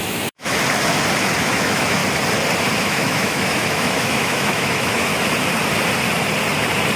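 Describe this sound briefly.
Floodwater of a monsoon-swollen waterfall rushing over rock ledges: a steady, even rush of water.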